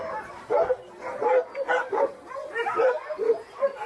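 A yard of Alaskan husky sled dogs barking and yipping together: short, overlapping calls several times a second.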